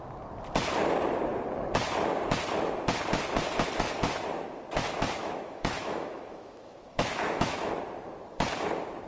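AK-47 rifle fired over a dozen times, several shots in quick succession about three a second and others spaced out, each shot followed by a rolling echo.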